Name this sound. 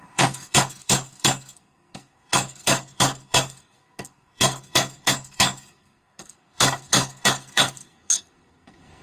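hammer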